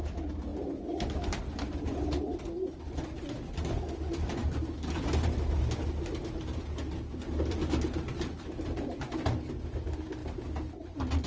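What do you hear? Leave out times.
A flock of crested domestic pigeons cooing together, many birds overlapping into a continuous sound, with scattered sharp clicks.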